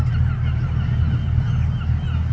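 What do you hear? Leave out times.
A flock of birds calling, a rapid run of short honk-like cries, over a loud steady low rumble.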